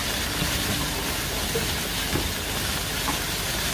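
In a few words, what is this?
frying food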